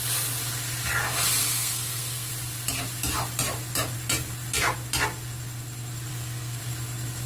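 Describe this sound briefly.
Metal spatula stirring shredded banana heart in coconut milk in an aluminium wok, the food sizzling, over a steady low hum.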